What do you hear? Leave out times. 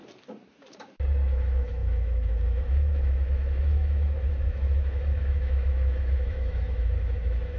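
Engine and road noise inside a small old car's cabin while it is driven: a loud, steady low rumble with a faint steady hum.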